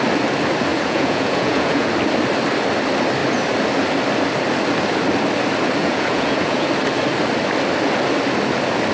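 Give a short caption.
Running water making a steady, unbroken rush.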